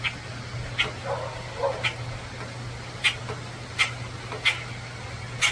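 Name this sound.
clicks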